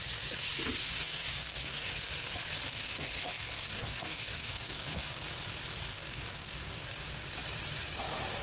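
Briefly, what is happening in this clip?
Vegetables frying in oil in a nonstick wok.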